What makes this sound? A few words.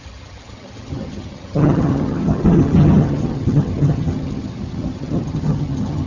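thunderstorm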